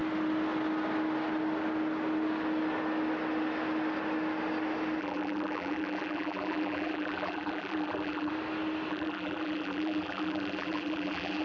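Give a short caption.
Jet airliner engines running steadily, a constant roar with a strong low hum and fainter whining tones that drift slowly in pitch.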